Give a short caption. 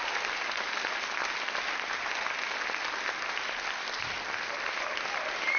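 Large audience applauding steadily, a dense even sound of many hands clapping, with a few voices calling out over it.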